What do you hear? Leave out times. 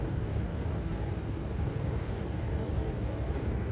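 Steady engine and road noise heard inside a vehicle's cabin while driving at highway speed, a constant low rumble with no change in level.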